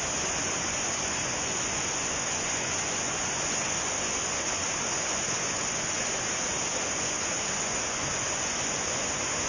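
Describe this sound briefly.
River rapids rushing over rocks, a steady loud rush of water.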